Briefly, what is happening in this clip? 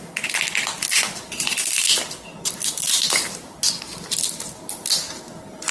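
Crinkling and rustling of chili powder packaging in many short, irregular bursts as the pepper powder is handled and sprinkled.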